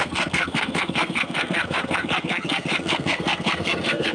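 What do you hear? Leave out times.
Small single-cylinder petrol engine running steadily, belt-driving a flywheel chaff cutter as green fodder is fed through.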